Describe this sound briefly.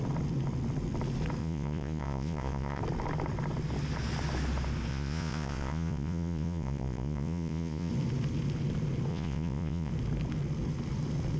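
Mountain bike descending fast on a gravel dirt road: steady wind rumble on the camera microphone over tyre noise, with many small rattles and clicks from the bumps.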